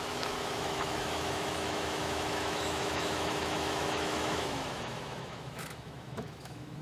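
Car driving slowly and pulling up, with steady engine and tyre noise; about four and a half seconds in, the engine note drops and the sound falls away as the car comes to a stop, followed by a few faint clicks.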